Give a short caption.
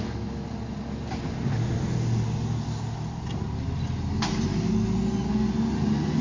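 Side-loading garbage truck, an Iveco Stralis diesel with a Bucher hydraulic lifting arm, working at the kerb.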